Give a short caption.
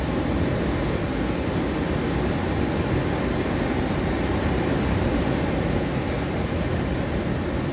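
Ocean surf breaking on a sandy beach, a steady rushing noise of many waves at once with no single wave standing out.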